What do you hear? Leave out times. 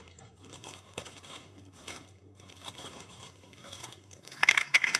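Wrapped candies dropped into a clear plastic bin, their wrappers crinkling and the pieces clicking against the plastic.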